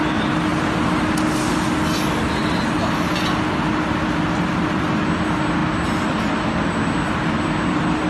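Foam sheet cutting machine running steadily, with a constant low hum under even mechanical noise. A few faint light ticks come about one and a half to two and a half seconds in.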